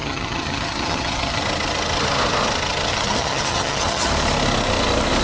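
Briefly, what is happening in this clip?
Tractor diesel engine running and building steadily in loudness.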